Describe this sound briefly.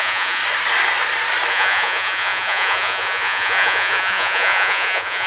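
Battery-powered toy train's small electric motor and clear plastic gears running with a steady whirring clatter, the split drive gear slipping out of mesh while momentum carries it over the break.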